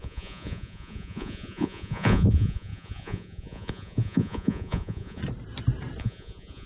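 Handling noise while the camera moves into the car's cabin: one loud knock with a rustle about two seconds in, then a scatter of light clicks and taps.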